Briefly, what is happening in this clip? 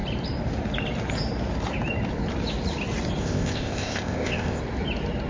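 Small birds chirping in short, scattered calls over a steady low rushing noise.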